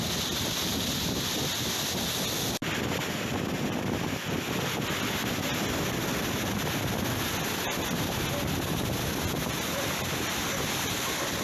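Rough sea surf breaking and washing up a dark pebble shore, with wind buffeting the microphone.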